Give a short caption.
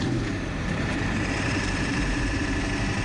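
1997 Ford F-350 pickup's engine running steadily, a low even rumble.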